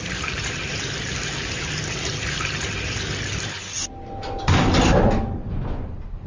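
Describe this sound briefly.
Shower running.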